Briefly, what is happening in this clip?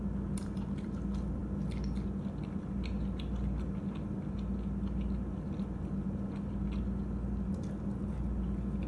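Close-miked chewing and biting of oden (fish cakes, fish balls and fried tofu from the broth), with scattered sharp clicks over a steady low hum.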